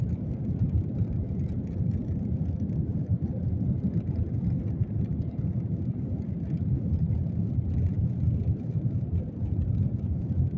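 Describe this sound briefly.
Jet airliner on takeoff.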